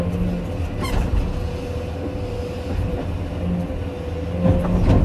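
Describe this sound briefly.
Komatsu PC210 excavator's diesel engine and hydraulics running under load, a steady low hum with a held higher whine, as the bucket dumps soil, swings and digs back into the ground. A few short knocks sound over it.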